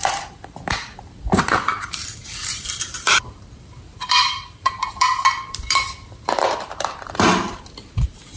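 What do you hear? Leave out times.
Soft plastic clay piping bottles squeezed and handled by hand: irregular short squishes and crackles, a few with a brief squeak.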